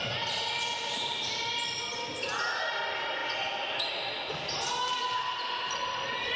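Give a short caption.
Basketball being dribbled on a hard court, with players' and crowd voices.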